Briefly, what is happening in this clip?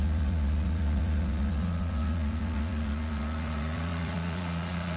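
Exhaust of a Suzuki Wagon R Stingray Turbo (MH34S) through its stock muffler, a 660 cc three-cylinder turbo engine. After a sharp click.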